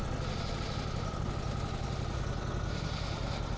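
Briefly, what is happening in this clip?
Indian Chief Vintage's V-twin engine running at a steady pitch as the motorcycle is ridden.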